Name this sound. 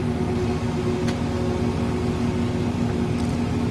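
spray can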